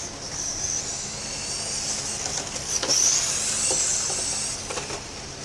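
Radio-controlled late model car's motor whining high as it laps a dirt oval, swelling as it passes near and fading as it goes round the far end.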